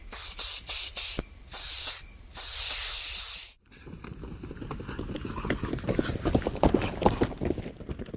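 Loud bursts of hiss, several in a row with short gaps, cutting off suddenly about three and a half seconds in. Then fainter irregular crackling and clicking that builds and fades away near the end.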